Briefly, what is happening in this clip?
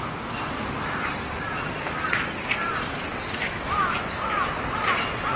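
Crows cawing.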